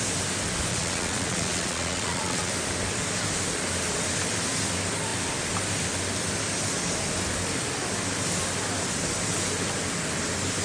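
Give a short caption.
Steady, even hiss of outdoor background noise with no distinct events, with a faint, thin high whine held throughout.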